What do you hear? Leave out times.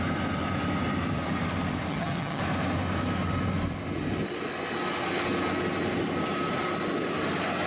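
FMWorld Bimo X rice combine harvester running.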